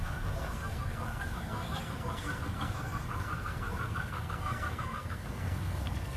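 Geese honking, a flock calling in a quick run of overlapping honks that stops about five and a half seconds in, over a steady low rumble.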